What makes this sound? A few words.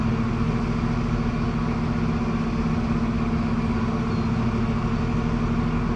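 motor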